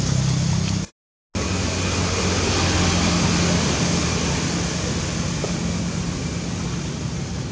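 Steady outdoor hiss with a low, even engine-like hum under it, broken by a half-second dropout to silence about half a second in.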